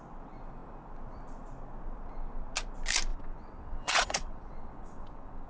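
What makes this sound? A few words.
rifle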